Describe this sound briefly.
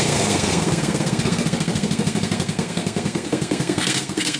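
2007 off-brand 125cc ATV's single-cylinder four-stroke engine running loudly, its revs rising and falling.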